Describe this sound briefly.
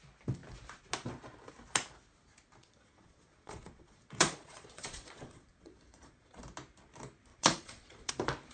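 Handling of a large cardboard monitor box: irregular taps, scrapes and rustles as a plastic packing strap is pulled off and the box is tipped over and laid flat on a wooden floor, with a few sharper knocks.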